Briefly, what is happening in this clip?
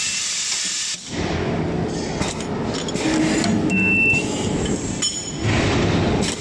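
Automatic nut spot welding machine cycling: recurring hisses of compressed air from its pneumatic cylinders and nut feeder, with metal clinks of nuts and steel brackets. Short high tones sound several times.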